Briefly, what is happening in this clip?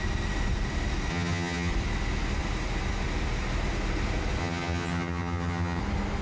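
A crane truck's diesel engine running steadily, keeping the boom's hydraulics powered while a steel column is lowered.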